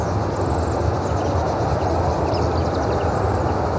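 Boeing 737-800's CFM56-7B jet engines at takeoff power: a steady, heavy rumble and roar that holds at one level.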